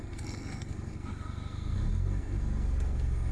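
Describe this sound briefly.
Mazda RX-7 rotary engine idling steadily.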